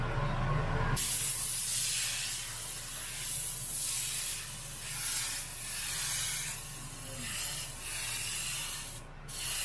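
Omni 3000 airbrush spraying paint onto a T-shirt: a steady air hiss that starts about a second in, swells and eases with each pass, and drops off briefly near the end.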